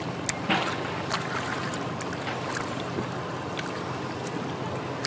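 Steady low rushing noise and a faint low hum from the passing Delta Queen steam sternwheeler, with a few light clicks scattered through.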